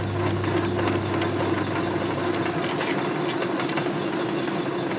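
Large Hwacheon metal lathe running with a steady hum, while the hand-fed cutting tool takes an interrupted cut across the face of a metal block in the four-jaw chuck, ticking in a regular rhythm each time it strikes the block as it cuts a spiral knurl.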